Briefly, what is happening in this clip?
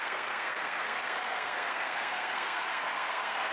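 Large theatre audience applauding.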